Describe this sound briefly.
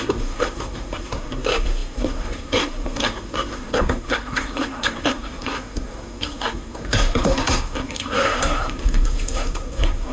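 Food being handled by hand on a plate: scattered small clicks and wet taps.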